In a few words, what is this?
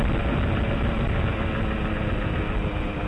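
motorcycle engine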